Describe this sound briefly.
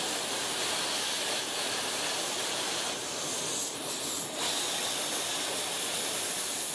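Oxy-acetylene cutting torch with a washing tip, run at about 50 psi oxygen, blowing a steady, loud rushing hiss as its cutting-oxygen jet washes molten steel and slag off the plate.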